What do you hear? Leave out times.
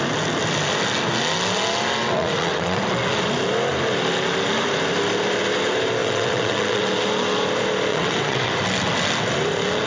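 Several demolition derby cars' engines revving hard at once, their pitches climbing and falling over one another as the cars ram and push each other on a dirt track.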